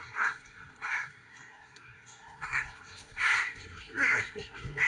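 Crows cawing: a string of short, harsh caws, about seven of them, repeated every half second to a second.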